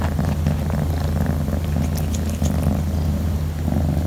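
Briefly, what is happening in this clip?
Tabby cat purring steadily, a continuous low rumble, with soft rustling in places.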